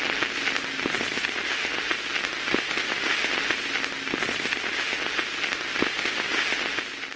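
Steady hiss scattered with sharp crackles, fading out near the end.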